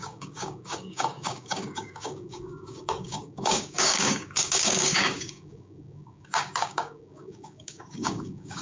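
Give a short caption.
A small precision screwdriver turning four screws out of a mini speaker's clear plastic housing. Irregular small clicks and ticks of metal on plastic, with a few short scratchy clusters as screws work loose.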